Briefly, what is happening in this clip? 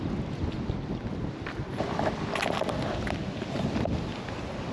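Wind buffeting the microphone in a steady low rumble.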